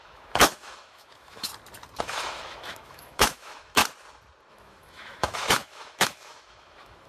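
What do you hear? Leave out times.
Semi-automatic pistol firing a long run of sharp shots in quick strings, with short pauses between them as the shooter moves from position to position.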